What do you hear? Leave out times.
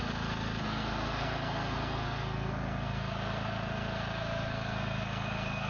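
Small single-cylinder engine of a 36-inch commercial walk-behind mower running steadily at a constant speed.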